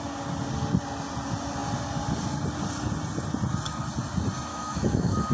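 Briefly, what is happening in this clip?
Hydraulic excavator's diesel engine running under load as it digs, a steady rumble with irregular surges.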